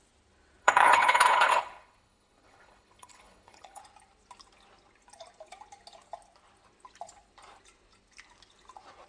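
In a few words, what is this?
pouring liquid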